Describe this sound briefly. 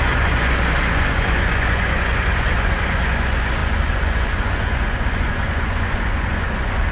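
Steady low rumble and hiss of a running motor vehicle, with a few brief clicks.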